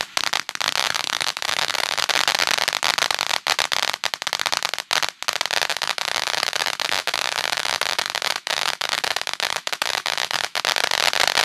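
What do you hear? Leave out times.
Red Rhino Twilight Fright 500 g firework fountain spraying with a steady hiss.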